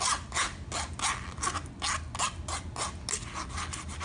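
Metal spoon scraping pancake batter through a fine wire-mesh strainer: repeated short scraping strokes, about two to three a second.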